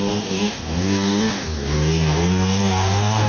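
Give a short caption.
A 49cc two-stroke mini dirt bike engine, buzzing like a chainsaw, revving up and falling back again and again while the bike is ridden.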